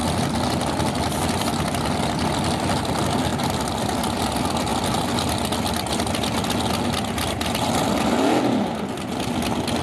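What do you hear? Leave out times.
Two small-tire drag race cars idling and blipping their engines while staged at the starting line.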